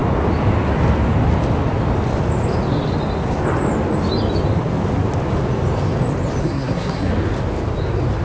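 Outdoor ambience: a steady low rumble with faint birds chirping a few times, in two short spells.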